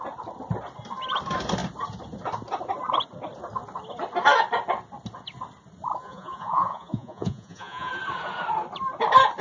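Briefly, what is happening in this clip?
Muscovy duckling splashing and dabbling in a shallow water dish, with short irregular splashes and drips.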